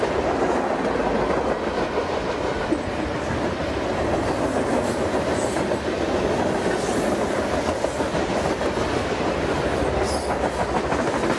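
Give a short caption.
Diesel freight locomotive's horn sounding for a grade crossing.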